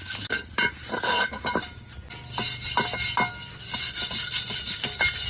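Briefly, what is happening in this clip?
Hand rubbing and rasping on a workpiece, steady throughout, with many scattered light clicks and taps.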